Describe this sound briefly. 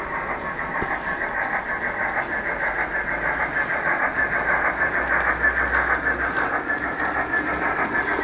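OO gauge model trains running on the track.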